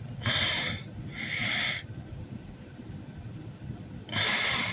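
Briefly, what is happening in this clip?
A person breathing noisily close to the microphone.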